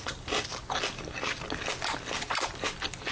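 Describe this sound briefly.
Head of iceberg lettuce being torn and crushed by hand close to the microphone, its crisp leaves crackling and snapping. Short, quieter bursts come first.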